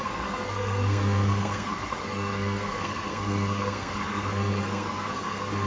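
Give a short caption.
Hoover-built Teco 9 kg front-loading washing machine running its wash, the drum turning the wet load with water sloshing.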